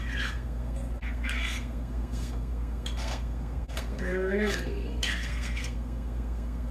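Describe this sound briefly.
Metal measuring spoons scraping and tapping against a stainless-steel mixing bowl as thick yogurt is scooped and knocked off, in several short bursts.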